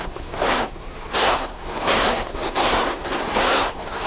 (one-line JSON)
{"title": "walk along West Bexington beach", "date": "2014-05-14 13:18:00", "latitude": "50.68", "longitude": "-2.67", "altitude": "5", "timezone": "Europe/London"}